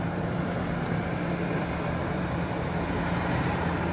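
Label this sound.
car engine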